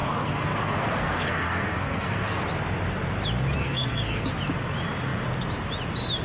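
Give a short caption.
Scattered short, high chirping call notes from a flock of Japanese grosbeaks feeding on the ground, over a steady background hum.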